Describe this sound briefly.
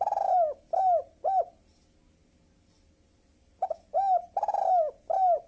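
Dove cooing.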